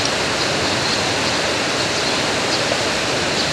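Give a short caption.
Steady hiss of background noise, with a faint click or two of metal parts being handled.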